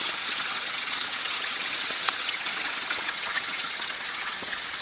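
Spring water trickling and splashing out from among roots and rocks into a small pool at a stream's source: a steady watery hiss.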